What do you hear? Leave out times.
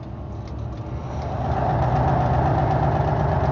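Diesel lorry engine heard from inside the cab, pulling steadily with its pitch slowly rising.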